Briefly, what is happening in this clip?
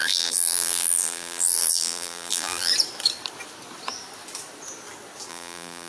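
High-pitched animal calls.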